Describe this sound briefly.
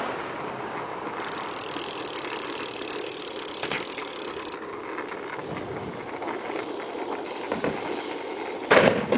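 BMX bikes rolling on asphalt, with steady tyre and wind noise whose hiss shifts abruptly a few times.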